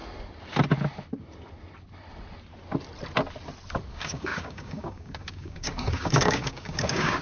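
Clicks, knocks and rustles of fish and tackle being handled on a small fishing boat, over a steady low rumble. A louder, longer rushing noise comes about five and a half to seven seconds in.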